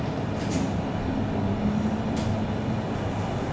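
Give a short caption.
Schindler passenger lift car travelling upward, heard from inside the car: a steady low rumble and hum, with a few faint clicks.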